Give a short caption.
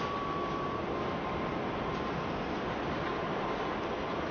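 Four-engine Airbus A380 jet engines (Rolls-Royce Trent 900) running at takeoff thrust during the takeoff roll: a loud, steady roar with a faint whine slowly falling in pitch.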